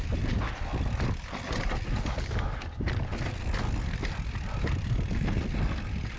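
Mountain bike being ridden over rough dirt trail: wind rumbling on the action camera's microphone, with many small knocks and rattles from the tyres and bike over the ground.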